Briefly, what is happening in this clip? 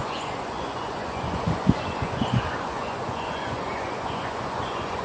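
Small songbirds calling.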